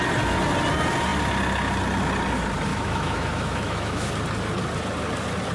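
Truck engine running steadily, a low rumble under an even rushing noise.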